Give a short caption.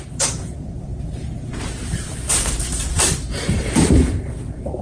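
Handling noise from clothes and packaging being moved about: rustling.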